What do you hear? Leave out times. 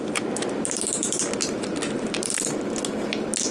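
Plastic wrapping of an L.O.L. Surprise ball being peeled off by hand, crackling and crinkling in short spells.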